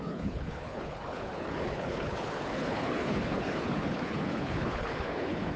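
Small surf breaking and washing up over the sand at the water's edge, a steady hiss of foam.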